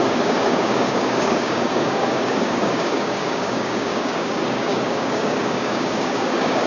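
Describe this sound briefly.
Heavy rain falling steadily, a dense even hiss that keeps up without a break.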